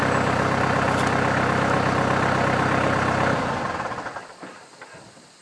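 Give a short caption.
Compact farm tractor engine running.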